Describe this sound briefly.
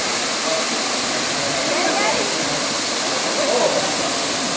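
Steady rush of a waterfall, with indistinct voices of people talking in the background.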